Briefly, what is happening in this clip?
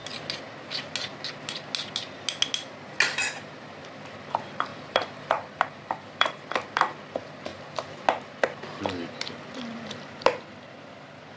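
Stone pestle pounding and grinding ivy gourd (tindora) and tomato chutney in a granite stone mortar.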